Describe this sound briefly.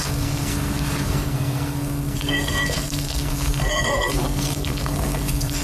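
Gloved hands handling a soft baked brownie cake layer and pressing it into a ceramic baking dish: faint rustles and light taps.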